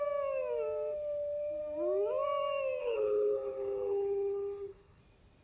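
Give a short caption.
Grey wolves howling.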